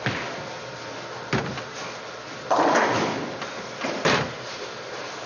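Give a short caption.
Bowling alley sounds.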